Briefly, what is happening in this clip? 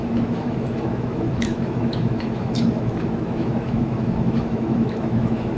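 Someone chewing a mouthful of instant noodles.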